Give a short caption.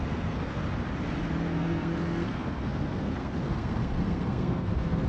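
Ariel Atom's engine revving up and down under heavy wind rush in the open cockpit, with the pitch rising and falling through gear changes.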